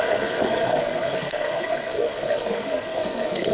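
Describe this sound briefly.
Scuba diver's breathing heard underwater.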